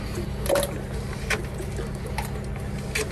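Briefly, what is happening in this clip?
Hand-operated pump sucking used engine oil out of a Volvo D2-55 marine diesel through a hose into a plastic bottle.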